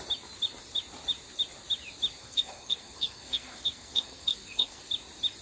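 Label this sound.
animal call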